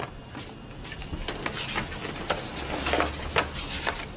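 A sheet of paper rustling and crackling as it is unfolded and turned over in the hands, in many short crackles.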